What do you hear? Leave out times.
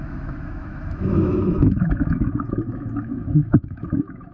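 Muffled, steady underwater rumble of pool water heard through a submerged camera.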